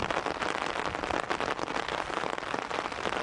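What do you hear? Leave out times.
Heavy rain falling steadily.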